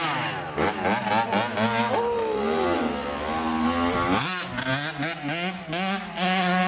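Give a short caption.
Small two-stroke dirt bike engine revving hard as it pulls away, its pitch climbing and dropping again and again with the throttle.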